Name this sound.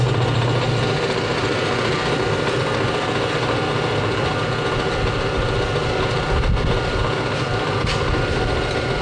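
bandsaw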